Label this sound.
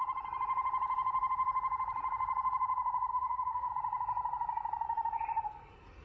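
cicada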